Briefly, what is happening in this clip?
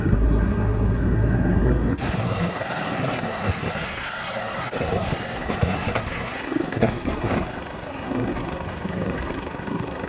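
Helicopter engine and rotor running.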